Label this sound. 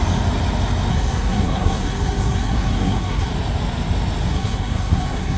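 train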